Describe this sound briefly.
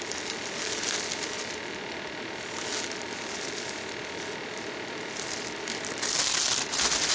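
Plastic wrap crinkling and crackling in small bits as a cat bites and chews at a plastic-wrapped head of lettuce.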